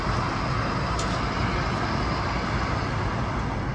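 Steady cabin noise inside an Airbus A220-100 standing at the gate: a constant rush of air over a low hum.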